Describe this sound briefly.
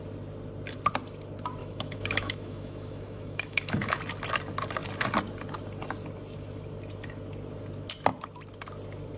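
Water trickling and dripping, with irregular clusters of small splashes and clicks over a steady low hum.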